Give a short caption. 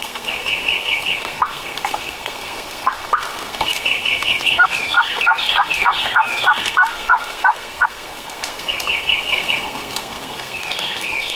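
Wild turkeys calling: four bouts of quick, rattling gobbles.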